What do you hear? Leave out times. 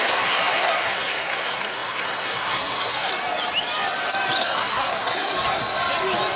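Basketball arena sound during live play.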